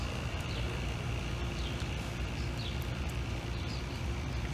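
Steady low outdoor rumble, like wind on the microphone or distant traffic, with faint short high chirps about once a second.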